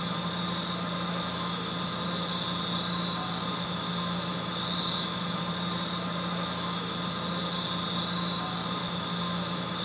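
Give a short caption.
A steady machine-like hum.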